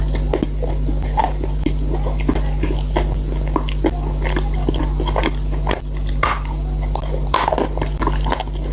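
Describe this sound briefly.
Close-miked eating: chewing, lip smacks and wet mouth clicks as pieces of food coated in thick chocolate sauce are bitten and chewed.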